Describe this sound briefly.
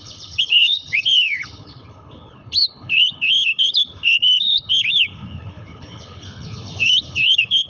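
Oriental magpie-robin singing loudly in repeated short bursts of quick, rising and falling whistled notes, with short pauses between, broken a few times by harsh, scratchy passages.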